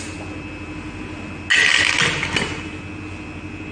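Glass pipettes clinking and rattling against each other inside a metal pipette canister as one is drawn out, a short clatter about halfway through followed by a few light clicks.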